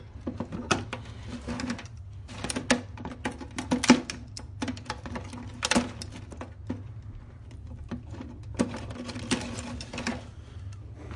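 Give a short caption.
Hand wire cutters snipping and stripping wires: a run of sharp, irregular clicks and snaps.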